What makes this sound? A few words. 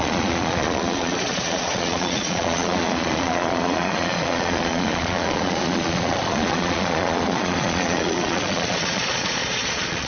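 freight train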